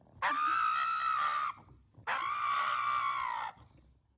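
Pug screaming in protest at having its nails clipped: two long, high-pitched screams held at a steady pitch, each over a second long, with a short break between them.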